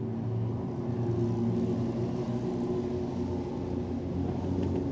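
A pack of Formula Ford 1600 cars running together, their four-cylinder engines giving several overlapping engine notes at a fairly steady pitch as the field circles on a pace lap.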